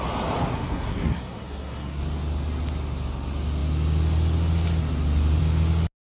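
Road traffic: a vehicle passes, then a motor vehicle's engine hum builds steadily louder for several seconds. The sound cuts off abruptly near the end.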